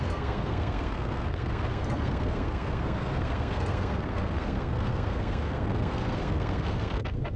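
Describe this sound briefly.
Wind rushing over the microphone of a Yamaha MT-15 V2 ridden at highway speed in sixth gear, a loud steady rush with the motorcycle's engine and road noise beneath it.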